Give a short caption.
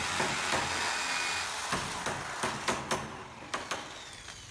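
Handheld electric drill boring into the edge of a wooden door to cut a lock mortise.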